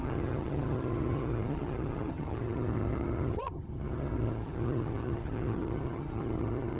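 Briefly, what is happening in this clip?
Suzuki DR-Z400SM single-cylinder four-stroke engine running under throttle at riding speed, its note wavering up and down as the throttle is worked, over a low wind rumble.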